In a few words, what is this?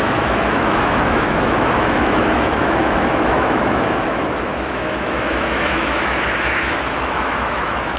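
distant traffic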